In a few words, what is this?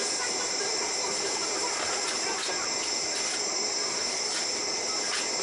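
electric toothbrush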